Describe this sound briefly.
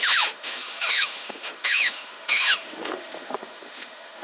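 Cordless drill driving screws into a wooden frame in short bursts.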